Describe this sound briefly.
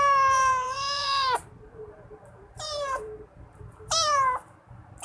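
Cat meowing repeatedly: one long drawn-out meow that slowly falls in pitch.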